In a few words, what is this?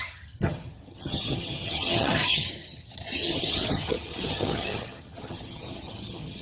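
RC car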